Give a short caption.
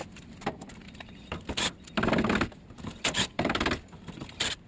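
Irregular metallic clanks, knocks and scrapes of scrap air-conditioner parts being handled and taken apart by hand.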